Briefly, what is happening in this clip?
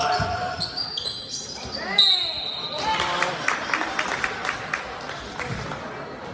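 Basketball game in a large gym: a ball bouncing on the hardwood court, with shouting voices from players and spectators echoing in the hall.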